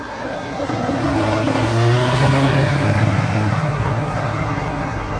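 Radio-controlled monster truck driving past over gravel: a steady motor hum with a noisy wash of tyres on loose stones swells, peaks one and a half to two and a half seconds in, then fades away.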